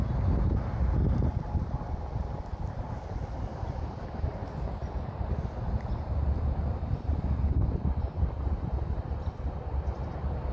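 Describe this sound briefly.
Wind rumbling on a phone microphone outdoors, uneven and low.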